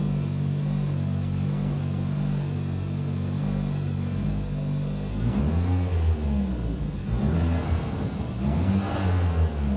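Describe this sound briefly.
Hyundai Avante Sport 1.6 turbo four-cylinder engine idling steadily.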